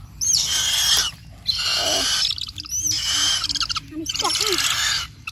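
Young raptors giving a series of harsh, hissing screeches, about five calls of roughly a second each with short breaks between them.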